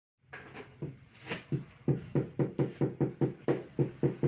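Rubber mallet tapping a large floor tile down into its bed of tile adhesive to seat and level it. A few scattered knocks come first, then about two seconds in a quick, steady run of dull knocks, about four or five a second.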